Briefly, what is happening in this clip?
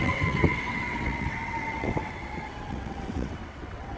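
A CAF Urbos low-floor tram braking to a stop. Its running rumble fades while a whine falls steadily in pitch as it slows, with a few light clicks along the way.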